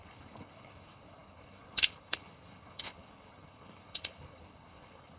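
Sharp, short clicks from the cap of an olive oil bottle being twisted and worked open by hand, about eight in irregular groups, the loudest a little over one and a half seconds in.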